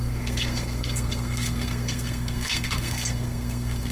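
Plastic parts of a Transformers action figure clicking and scraping faintly as it is handled and a panel tab is worked into a slot, with one sharper click a little after halfway. A steady low electrical hum runs underneath.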